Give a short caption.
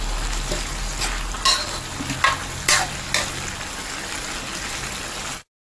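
Minced pork and tomato sauce frying in a wok, a metal spatula stirring and scraping with irregular sharp clicks against the wok over a low sizzle.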